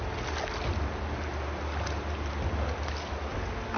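Steady low wind rumble on the microphone over the rush of flowing river water, with a few scattered sharp ticks.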